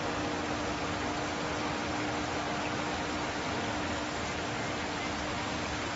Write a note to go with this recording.
static hum of the pump distributing water for the fountains around the pond then moving a bit to catch the burst of artificial waterfall.